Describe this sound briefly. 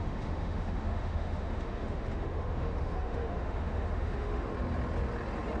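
Tour coaches' engines idling: a steady low rumble.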